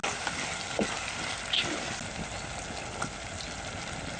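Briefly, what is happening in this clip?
Onion and masala sizzling in hot oil in a pot over a wood fire, stirred with a wooden spoon.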